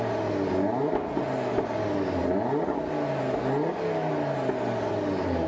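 Audi RS3's turbocharged five-cylinder engine being revved with the car standing still. The pitch climbs and falls several times as the throttle is blipped, heard at the twin exhaust tips.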